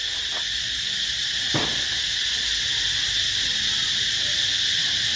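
A steady, high-pitched insect chorus, with a single faint knock about one and a half seconds in.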